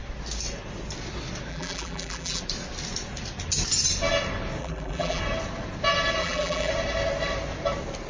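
Paper rustling and small handling clicks, then from about four seconds in a steady horn-like tone in three blasts, the last the longest.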